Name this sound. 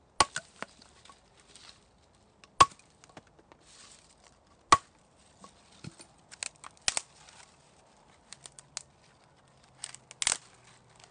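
hatchet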